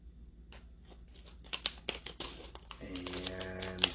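Small plastic parts and their packaging handled by hand: crinkling and quick sharp clicks, starting about one and a half seconds in and growing busier. A man briefly hums a steady 'mmm' about three seconds in.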